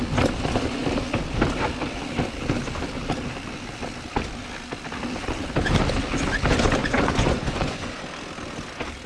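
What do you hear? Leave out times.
Mountain bike riding downhill on a dirt trail: tyres rolling over dirt and stones, frequent rattles and knocks from the bike, and wind rushing over the camera microphone.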